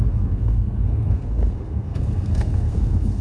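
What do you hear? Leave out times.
Car driving, heard from inside the cabin.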